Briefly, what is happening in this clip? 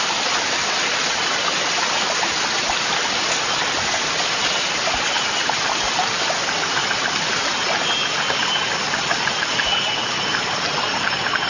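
Steady, even rush of running water, like a stream or garden water feature, holding the same level throughout.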